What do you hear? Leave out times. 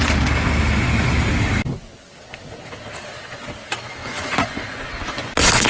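A car tyre rolling slowly over objects and crushing them, in a run of short takes.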